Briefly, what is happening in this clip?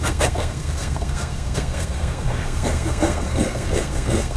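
Fountain pen with a bent fude nib scratching across paper.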